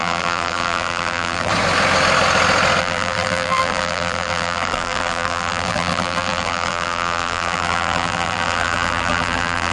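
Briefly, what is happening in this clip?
Cummins ISB 5.9-litre inline-six diesel of a 1999 Ford F800 flatbed truck running as the truck drives. The engine note rises and drops back several times as it pulls away and moves.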